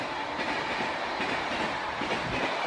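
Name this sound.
train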